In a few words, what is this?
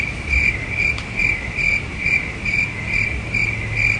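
chirp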